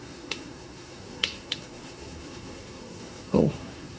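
Fan brush dusting bronzer powder over the face: quiet, with only light brushing and a few faint ticks in the first two seconds over a low steady hum. A short exclaimed "oh" near the end.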